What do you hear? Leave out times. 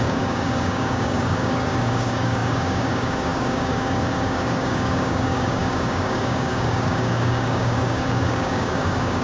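Loud ventilation fan of a Maspero traction inclined-elevator car running steadily, mixed with a few steady hum tones.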